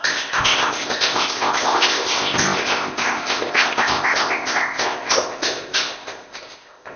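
Small audience clapping, a dense run of individual claps that dies away near the end.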